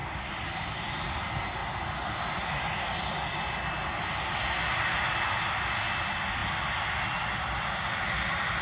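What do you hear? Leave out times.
Boeing 767 turbofan engines running steadily at low thrust with a steady high whine over the jet noise, as the airliner taxis and lines up for take-off.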